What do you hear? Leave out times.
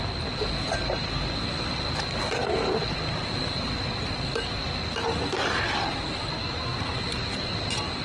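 Metal ladle and wire strainer clinking and scraping against a pan of boiling water as boiled duck eggs and ovaries are stirred and scooped out.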